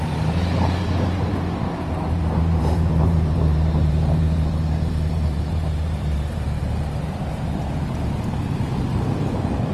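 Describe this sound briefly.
UAZ Patriot SUV engine working under load as the vehicle ploughs through deep snow.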